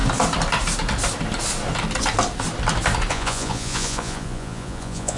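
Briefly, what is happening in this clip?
Computer keyboard typing.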